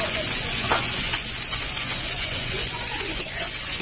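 Sliced onions sizzling in hot oil in an aluminium kadai, with a steady high hiss. A metal spatula knocks and scrapes against the pan a few times, most sharply about three and a half seconds in.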